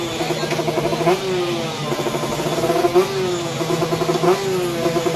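Race-tuned Yamaha Sniper 150 single-cylinder engine revved on the stand: a steady, choppy running note broken about three times by a sharp throttle blip whose pitch jumps up and slides back down.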